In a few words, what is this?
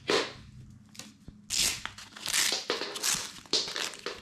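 plastic bag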